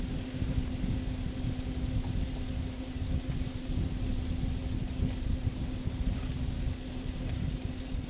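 A steady, fairly loud low machine hum with a constant rumble underneath, unbroken throughout.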